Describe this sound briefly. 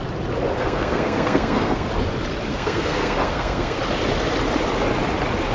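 Sea waves washing against shore rocks, swelling and easing several times, with wind rumbling on the microphone.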